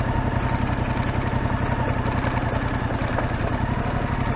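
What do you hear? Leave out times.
Yamaha Tracer 7's parallel-twin engine running steadily under way, with a few short sharp clicks.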